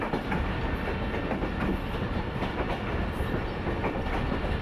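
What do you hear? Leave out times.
Passenger train coaches running on the track, heard from aboard: the wheels clatter over rail joints in a steady clickety-clack over a continuous rumble.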